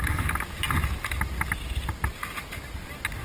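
Skis sliding and scraping over packed snow, with scattered small clicks and a low wind rumble on the camera microphone.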